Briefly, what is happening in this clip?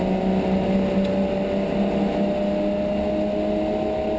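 A race car's engine heard from inside the cabin at racing speed, loud and continuous.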